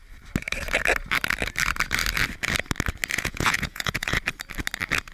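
Irregular crunching and scraping of footsteps on packed snow, mixed with the rubbing and knocking of a body-worn camera jolting as its wearer moves. It turns loud about half a second in.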